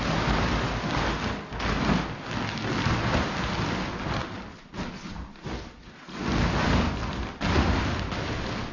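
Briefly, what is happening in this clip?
Thick plastic silage cover sheet crinkling and rustling as it is pulled and handled, in irregular surges with brief pauses.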